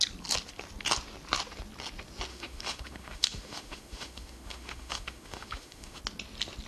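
Close-up chewing of crisp fresh lettuce leaves and mushroom salad with walnuts: a quick, irregular run of crunches.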